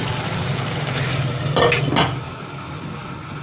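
Chicken and tomato masala sizzling steadily in oil in a nonstick kadai, cooking on low heat in its own oil with no water added. A few sharp utensil knocks against the pan come about two seconds in, and the sizzle is softer after them.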